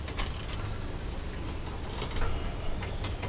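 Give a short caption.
Scattered metal clicks and clinks of a ratchet and a 5/8-inch spark plug socket on a 6-inch wobble extension being worked down into the spark plug wells to break a plug loose.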